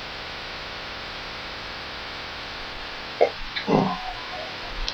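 Steady faint microphone hiss. About three and a half seconds in there are a couple of brief, low mouth noises from the narrator, like a breath or a murmur.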